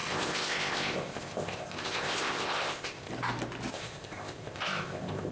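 Brown kraft paper wrapping rustling and crinkling in several long swishes as it is pulled off, with a cardboard box being handled and knocked a few times.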